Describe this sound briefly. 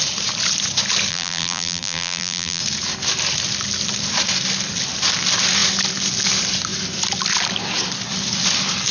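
Hands squeezing and crumbling a waterlogged gritty cement slab in a basin of water.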